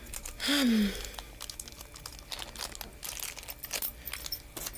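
Small clear plastic packaging crinkling, with quick clicks and taps from handling, as a padlock and key are unwrapped. A short falling hum from a voice comes about a second in.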